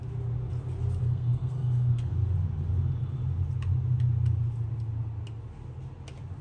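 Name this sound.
rumble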